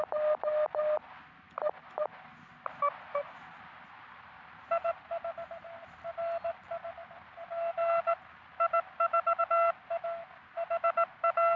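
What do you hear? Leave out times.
Morse code (CW) tones from a truSDX QRP transceiver, with receiver hiss between them. Runs of keyed code at one pitch alternate with runs at a slightly different pitch, a back-and-forth exchange of contacts on the air.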